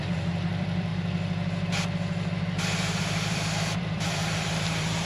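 Nissan Y62 Patrol driving on a rough, corrugated dirt road: a steady low drone of engine and tyres with a fast continuous judder from the corrugations, over a hiss of road noise.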